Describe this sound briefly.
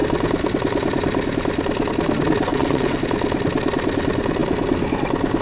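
Mercury outboard motor running steadily at low trolling speed, a constant even throb.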